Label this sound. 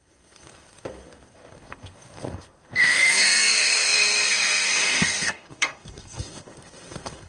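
cordless drill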